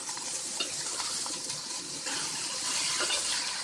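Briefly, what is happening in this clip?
Sliced bitter gourd and diced tomatoes sizzling in a hot wok as a spatula stirs them. There is a steady hiss of frying, with scattered scrapes and taps of the spatula on the pan.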